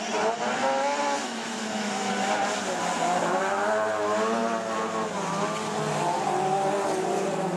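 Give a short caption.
Several stripped-down dirt-track racing cars running together, their engines revving up and down as they accelerate and lift through the corners, several engine notes overlapping.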